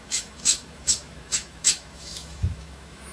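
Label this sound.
pen on paper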